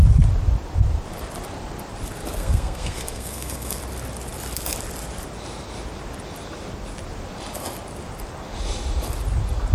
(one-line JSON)
{"title": "Musapstan Forest Park, Zadar, Croatia", "date": "2020-03-21 15:03:00", "description": "I walk through the woods with my family", "latitude": "44.13", "longitude": "15.28", "altitude": "75", "timezone": "Europe/Zagreb"}